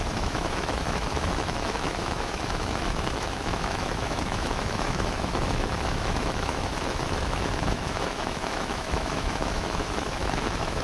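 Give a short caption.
Heavy tropical rain falling steadily on fields and a concrete path, a dense even hiss of rain.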